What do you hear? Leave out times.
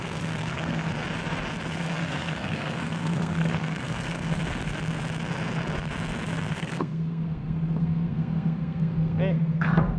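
Shielded metal arc (stick) welding with a 3.2 mm E6010 electrode at about 75 amps, the arc crackling and sputtering steadily as it runs a root pass in a mild steel plate groove.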